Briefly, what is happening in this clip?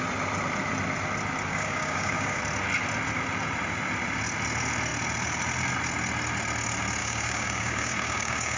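Diesel tractor engine running steadily under load as it hauls a trolley heaped with sand through deep mud, with a heavy truck's diesel engine running close by.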